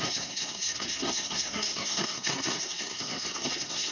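Wire balloon whisk beating white sauce in a metal saucepan, its wires scraping and clicking against the pan in rapid, steady strokes as the sauce thickens.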